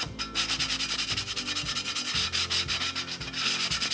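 Sanding sponge rubbed in rapid, even back-and-forth strokes over the milk-painted top of a perforated metal utensil caddy, distressing the paint down toward the black undercoat and bare metal.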